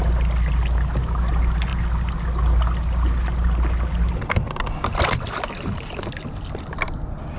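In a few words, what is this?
trolling motor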